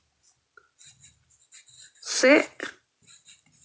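Pencil writing faintly on notebook paper, with one short spoken syllable a little past halfway through.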